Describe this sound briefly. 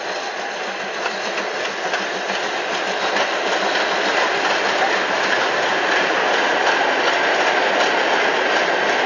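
OO gauge model trains running on a layout: the wheels clatter and click over the rail joints in a steady rattle.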